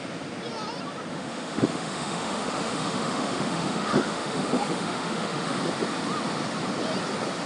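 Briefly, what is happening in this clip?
Ocean surf breaking and washing steadily on a beach.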